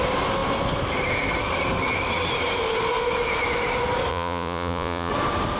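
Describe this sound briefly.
Electric go-kart at racing speed, its motor whine rising and falling in pitch as it speeds up and slows, over a steady low rumble.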